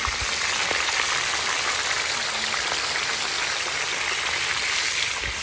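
Hot oil sizzling steadily as whole fish fry in a wide round pan over a wood fire. The sizzle starts abruptly and eases off near the end.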